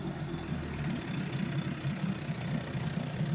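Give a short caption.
1956 Evinrude Fastwin 15 hp two-cylinder two-stroke outboard motor running steadily in a test tank on a test run after a tune-up, with water churning around its lower unit.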